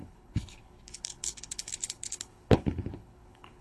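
Dice thrown and tumbling on a table mat: a couple of knocks, a quick run of light clicking, then a sharper knock near the end as they settle.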